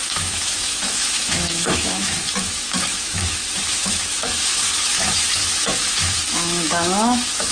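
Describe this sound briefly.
Sliced onion and ginger sizzling in oil in a nonstick frying pan, with a steady hiss and scattered clicks and scrapes from a slotted spatula stirring them.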